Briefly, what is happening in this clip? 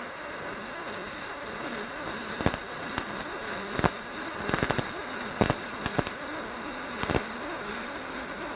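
MIG welding arc laying a bead on aluminum: a steady crackling hiss scattered with sharp pops.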